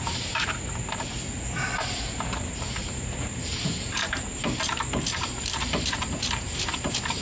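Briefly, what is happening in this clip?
Socket ratchet clicking as it tightens spark plugs into the engine's cylinder head.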